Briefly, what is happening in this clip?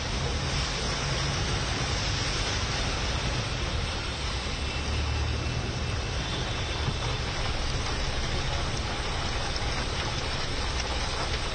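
Heavy rain falling steadily, with the low rumble of a car driving through floodwater on the road, its wheels pushing and splashing the water.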